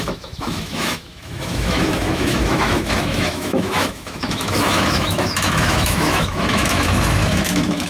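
Walk-behind lawn mower being dragged and wheeled across a wooden shed floor, its wheels and frame rattling, with one loud knock near the end.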